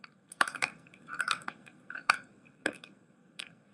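Hard Polo mints crunching and clicking between the teeth in a mouth crammed with them: a string of sharp, irregularly spaced crunches with softer mouth noise in between.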